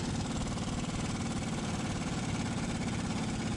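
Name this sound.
impact wrench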